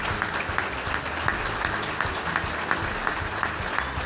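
An audience clapping in unison, a steady rhythm of about three claps a second, over a wash of looser applause.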